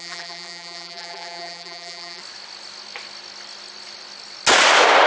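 A single .357 Magnum shot fired from an H&R/New England Firearms 20-gauge single-shot shotgun fitted with a .357/.38 chamber adapter, about four and a half seconds in: one sharp report that echoes and fades slowly.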